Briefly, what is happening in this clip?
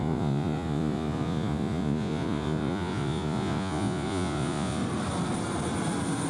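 Four-engine Lockheed P-3 Orion-family turboprop with Allison T56 engines passing low overhead on its landing approach. The propeller and engine drone is steady, and a high turbine whine builds as it nears.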